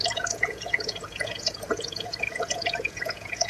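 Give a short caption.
Water trickling and dripping in an aquarium: a steady run of small drips and splashes.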